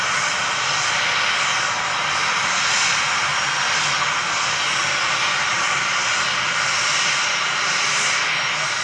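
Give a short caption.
Four Pratt & Whitney F117 turbofans of a Boeing C-17 Globemaster III running at taxi power: steady jet noise with a high turbine whine.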